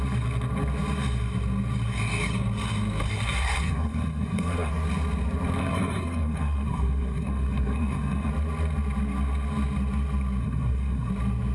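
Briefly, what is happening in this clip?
Hexacopter's six brushless motors and 12-inch propellers running steadily in flight, heard close up through the onboard camera's microphone. The hum's pitch shifts slightly as the throttle changes.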